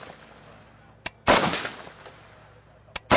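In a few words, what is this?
rifle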